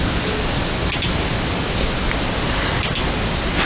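Computer mouse button clicked twice, about two seconds apart, each click a quick double tick of press and release, over near-silent room tone.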